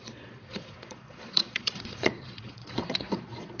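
Scattered light clicks and taps, about half a dozen at irregular intervals, as a BMW ASC actuator cable end is pushed by hand into its clip on the actuator.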